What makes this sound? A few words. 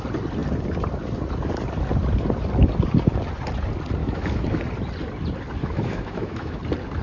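wind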